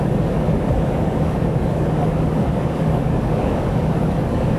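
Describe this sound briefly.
Steady in-flight noise inside a Boeing 747 cockpit at cruise altitude: an even rush of airflow with a low hum beneath.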